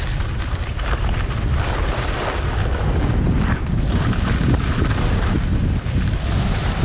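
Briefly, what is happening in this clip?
Wind buffeting an action camera's microphone during a fast ski descent, with the hiss of skis on packed snow.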